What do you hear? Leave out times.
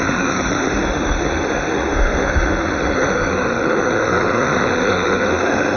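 Electric motor and gear drive of a radio-controlled rock crawler whining, the pitch wavering up and down.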